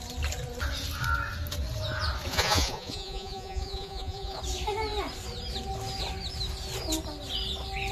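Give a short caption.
Chickens clucking, with small birds chirping.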